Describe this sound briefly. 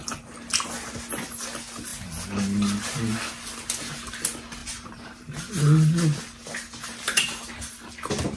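A dog whimpering and whining in about ten short bursts spread through the stretch, likely begging while people eat.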